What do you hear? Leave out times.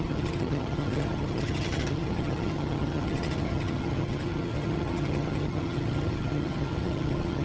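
Steady cabin noise of a Boeing 777 airliner rolling out on the runway after landing: the rumble of the wheels and engines, with a steady low hum throughout.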